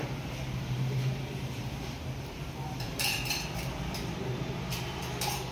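A metal spoon clinking against a steel mug of egg mixture, a few sharp ringing clinks: a cluster about three seconds in, two more around five seconds, and one at the end. A steady low hum runs underneath.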